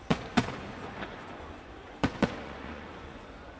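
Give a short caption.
Aerial firework shells bursting.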